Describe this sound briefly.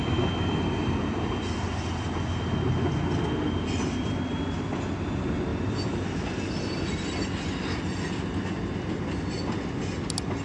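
Train running on the line.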